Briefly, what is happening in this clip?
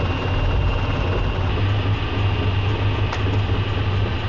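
Tanabe Willtec CS113 top-discharge basket centrifuge running at speed, its basket spinning at about 1,060 rpm: a steady low hum from the motor and V-belt drive with a faint high whine over it.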